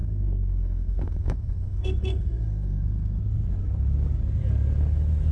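Motorcycle riding in city traffic: a steady low engine and road rumble, with two quick toots of a vehicle horn just after one and a half seconds in.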